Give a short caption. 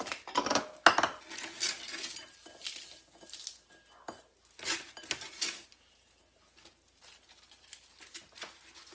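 A kitchen knife slicing through a head of iceberg lettuce and knocking on a cutting board in quick, irregular strokes.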